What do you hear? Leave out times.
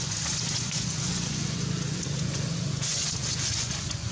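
Dry leaf litter crackling and rustling in short bursts as a baby macaque grabs and mouths a dry leaf and an adult moves through the leaves, over a low steady rumble.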